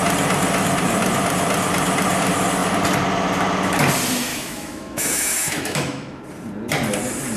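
Hightex GLK700-6040 automatic pattern sewing machine running as it stitches, with a steady mechanical whir. About halfway through the running drops away and there are bursts of hissing, the loudest about two thirds in, before the machine runs steadily again near the end.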